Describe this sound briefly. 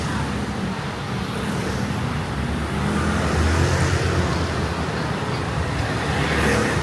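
Street traffic made up mostly of motor scooters, engines running as they ride past one after another, with several louder pass-bys spread through.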